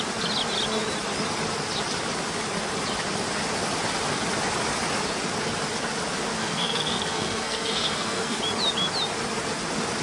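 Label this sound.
waterfall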